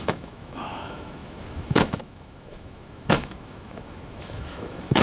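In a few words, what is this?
hole punch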